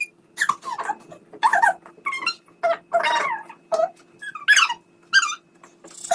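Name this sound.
laughter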